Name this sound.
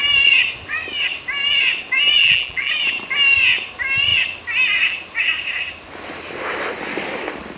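animal call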